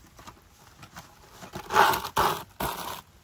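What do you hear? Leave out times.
Irregular rustling, crinkling and scraping of someone cleaning up by hand.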